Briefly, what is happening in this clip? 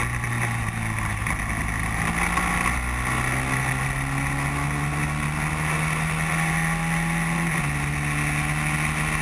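Racing kart engine running hard under the driver.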